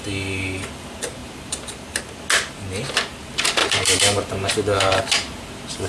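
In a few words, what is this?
printer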